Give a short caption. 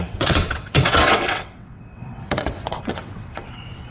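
Metal tools clicking and clinking on steel bolts: a hex driver and a wrench working a bolt loose on a rowing machine's steel frame.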